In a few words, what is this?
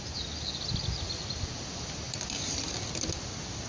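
fishing tackle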